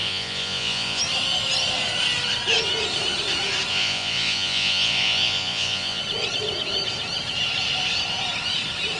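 Dense chorus of many small birds chirping continuously, with a few lower, longer calls now and then.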